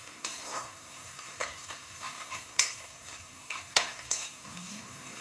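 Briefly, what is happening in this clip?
Ground pork with garlic and onion frying in a wok with a steady sizzle, while a metal spatula scrapes and clinks against the pan in short, irregular strokes.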